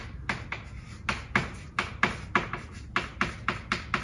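Chalk writing on a blackboard: a quick, irregular run of sharp taps and short scratchy strokes as characters are written.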